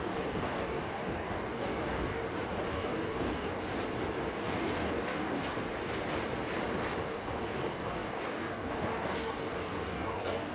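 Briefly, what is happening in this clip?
Hankyu 1000 series electric commuter train pulling away and running past, getting louder as it picks up speed, its wheels clicking over the rail joints, with a steady motor whine.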